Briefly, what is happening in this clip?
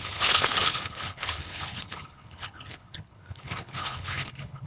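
Dry leaves and grass rustling and crackling in several bursts, with scattered small clicks.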